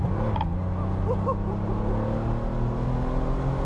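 Porsche 911 Carrera flat-six engine heard from inside the cabin, accelerating through a gear with its pitch rising slowly and steadily.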